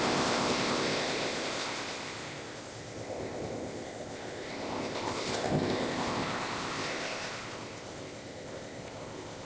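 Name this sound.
ocean waves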